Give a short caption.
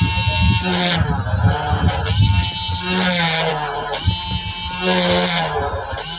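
Small DC toy motor running with a pen fixed on its shaft.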